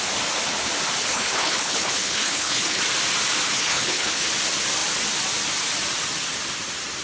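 Steady rush of falling water from a waterfall or rapids, getting slightly quieter near the end.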